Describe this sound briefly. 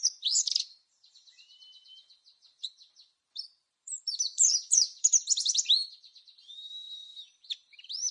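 White-eye (pleci) singing.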